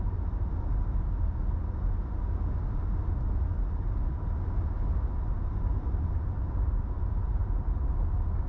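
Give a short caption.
Steady low rumble of a car driving at road speed, tyre and engine noise heard from inside the cabin, with a faint steady high hum.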